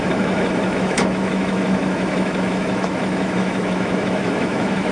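Car engine idling steadily, a low hum under a light hiss, with one short click about a second in.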